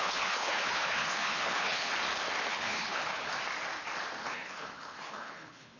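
Audience applauding, with steady clapping that dies away over the last two seconds or so.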